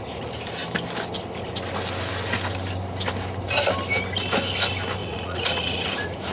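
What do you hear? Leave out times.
Red metal ride-on sandbox digger worked by hand, its bucket scraping and scooping packed snow in irregular bursts, with sharp clicks from the metal arm and bucket.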